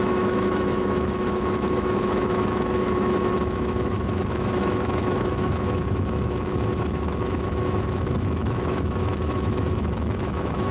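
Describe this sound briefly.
Steady drone of a helicopter's engine and rotor heard from inside the aircraft.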